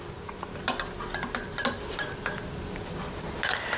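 A metal measuring spoon clinking against a glass tea cup as condensed milk is stirred into black tea: a scatter of light, irregular clinks starting about a second in, the loudest near the end, over a faint steady hum.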